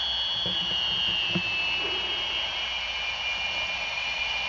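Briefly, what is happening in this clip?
Audio feedback between a pair of 1980s baby monitors as one unit tilts back and forth in front of the other: a steady high whine of several close tones over a hiss.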